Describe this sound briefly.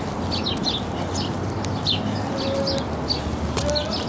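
Small birds chirping busily, short high chirps following one another over a steady low background rumble.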